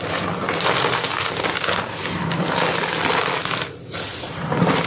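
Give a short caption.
Homemade gym chalk blocks being crushed and crumbled between bare hands in a heap of chalk powder.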